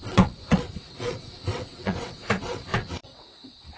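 Hammer blows on wood in a steady rhythm of about two to three strikes a second, stopping abruptly a little over three seconds in.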